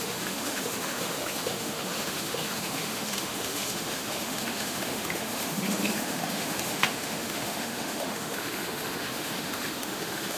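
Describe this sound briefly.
Steady trickle of running water into a pond, an even splashing hiss, with a couple of brief faint clicks.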